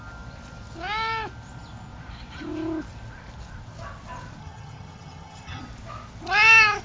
Soundscapes > Urban
Rural Afternoon with Cat and Wind Chimes -Ganghwa island, Korea
UID: KR-GANGHWA-20251120-1620-002 Recorded in Dojang-ri, Ganghwa Island, Korea. This rural afternoon soundscape features wind chimes ringing in front of a small bookshop, a postman passing by on a motorbike delivering letters, a curious cat approaching the recorder, distant dogs barking, birds singing, and the steady rhythm of a carpenter repairing a nearby house, with an airplane flying overhead. 강화도 도장리에서 기록한 시골 마을의 오후 소리풍경이다. 책방 앞에 걸린 풍경이 바람에 울리고, 우편배달부가 오토바이를 타고 편지를 배달하며 지나간다. 녹음기에 호기심을 보이는 고양이가 다가오고, 멀리서 들려오는 개 짖는 소리와 새들의 지저귐, 그리고 목수가 집을 고치며 만들어내는 규칙적인 리듬 위로 비행기가 하늘을 가로질러 지나간다.
village, dogs, ganghwa, cat, wind-chimes, carpenter, rural, field-recording, postman, korea, ambience, birds, motorbike, afternoon, airplane